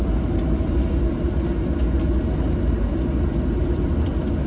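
Steady low rumble inside the cabin of a Boeing 737-700 rolling on the wet ground after landing: engine, tyre and airframe noise.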